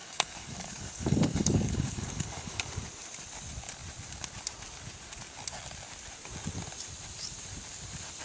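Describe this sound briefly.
Hoofbeats of an American Quarter Horse gelding moving slowly on arena sand, as scattered light clicks over a steady high hiss.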